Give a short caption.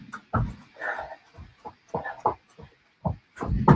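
Feet thudding on a floor mat in quick, uneven runs during high knees and mountain climbers.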